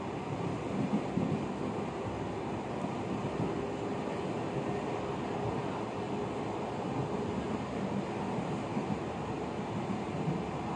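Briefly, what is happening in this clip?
Suburban electric train (elektrichka) heard from inside the carriage while running.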